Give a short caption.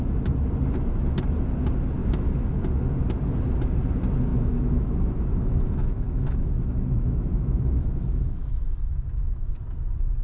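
Vehicle cabin noise while driving.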